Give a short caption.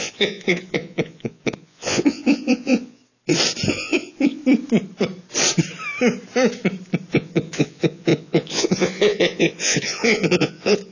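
A man laughing heartily.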